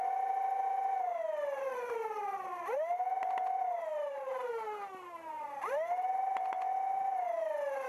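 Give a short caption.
Flywheel motors of a dual-stage Nerf blaster revving.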